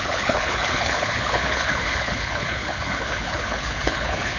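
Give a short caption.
Steady rush of floodwater over a street.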